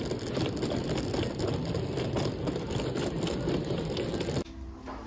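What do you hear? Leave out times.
Hard-shell suitcase's wheels rolling over paving tiles: a steady rolling rattle with rapid clicks as the wheels cross the tile joints.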